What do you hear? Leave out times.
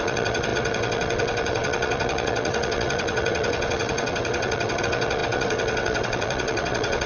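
Cine film projector running: a steady, rapid mechanical clatter from its film-advance mechanism and motor, with a faint steady hum.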